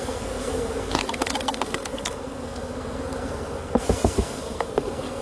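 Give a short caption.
A tub full of honey bees shaken off a brood frame, buzzing in a steady, dense hum.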